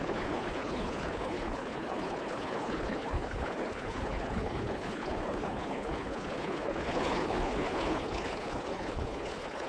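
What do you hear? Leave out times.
Mountain stream flowing: a steady rush of water.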